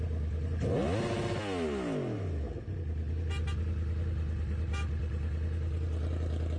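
Motorcycle engine idling steadily. About half a second in, the revs climb and then fall back over a couple of seconds before it settles to idle again.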